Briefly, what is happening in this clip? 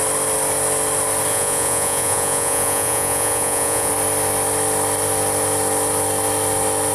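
Vantro 1800 W high-pressure washer's motor and pump running steadily with the gun spraying, as its pressure control knob is turned down to lower the output pressure.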